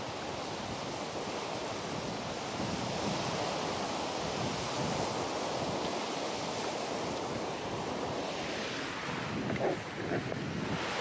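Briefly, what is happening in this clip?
Choppy, wind-driven lake waves breaking and washing over a rocky shore, with strong wind buffeting the microphone.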